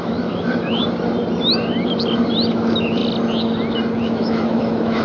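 Birds chirping: a run of short, quick rising calls through the middle, over a steady low hum.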